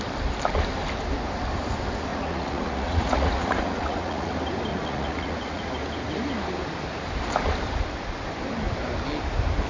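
Shallow stream water flowing steadily, an even rushing hiss, with a few faint ticks and a faint rapid high-pitched ticking in the middle.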